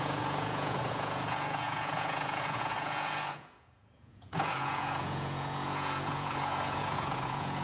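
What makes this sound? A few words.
reciprocating saw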